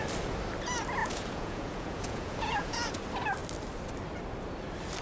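Megapodes giving faint, short rising-and-falling calls in small groups, about once a second, over a steady background hiss. There are a few sharp clicks, the clearest a little past the middle.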